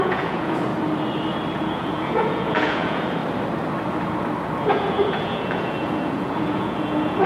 West End Colony, Vasant Enclave, Vasant Vihar, New Delhi, Delhi, India - 01 Rising concrete
Distant motorway construction.
Zoom H2n + Soundman OKM
10 January 2016, 07:34